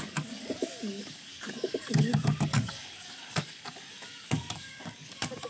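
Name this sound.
pigeon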